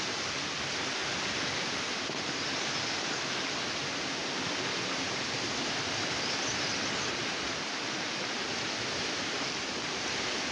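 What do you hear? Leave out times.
Fast, turbulent river rushing steadily, a continuous even noise of moving water.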